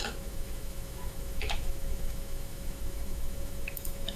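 A few scattered keystrokes on a computer keyboard, single clicks a second or more apart, over a faint steady hum.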